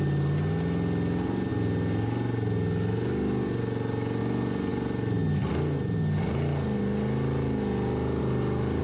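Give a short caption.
Formula offroad race car's engine revving hard, its pitch rising and falling again and again as the throttle is worked.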